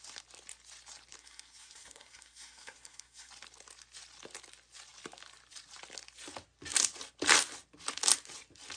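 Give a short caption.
Slime being squeezed, pressed and folded by hand, giving off crackling, popping clicks as air pockets burst. The clicks come in three louder spells.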